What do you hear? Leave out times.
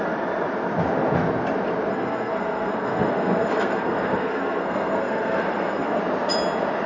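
Keihin-Tohoku Line electric commuter train running at speed, a steady rumble of wheels and motors on the rails.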